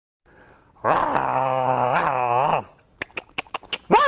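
A low drawn-out vocal sound held on one note for about two seconds, dipping briefly near its end, followed by a quick run of about seven sharp clicks.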